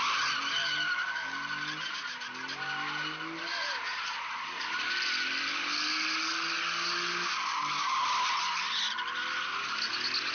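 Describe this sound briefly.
Car engine revving up and down repeatedly while the tyres squeal and skid, as a car drifts in donuts.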